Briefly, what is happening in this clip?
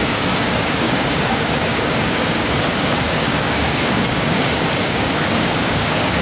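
Steady rain falling: an even hiss with faint scattered drop ticks and no change in strength.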